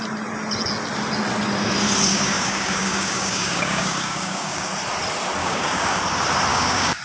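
Road traffic on a highway, motorbikes and cars going by, with a steady low engine hum underneath. It swells about one and a half seconds in as vehicles pass and cuts off abruptly near the end.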